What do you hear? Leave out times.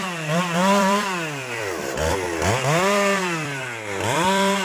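Husqvarna 390 XP two-stroke chainsaw.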